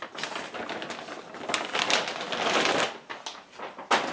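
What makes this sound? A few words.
plastic bag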